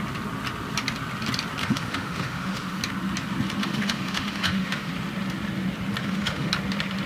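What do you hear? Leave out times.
Model train of the Rhaetian Railway ABe 504 railcar and its coaches running along the layout track. Its wheels give faint, irregular clicks over the rail joints and points, over a low steady motor hum.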